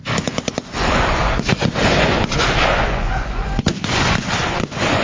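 Small-arms blank fire: a quick burst of about six shots just after the start, then single shots scattered through, over a steady noisy background.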